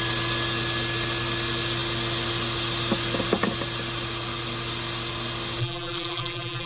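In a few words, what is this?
power tool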